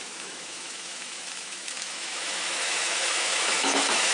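Vegetables frying in oil in a steel kadai: a steady sizzling hiss that grows louder from about halfway through as a steel ladle starts stirring, with the ladle scraping and knocking against the pan near the end.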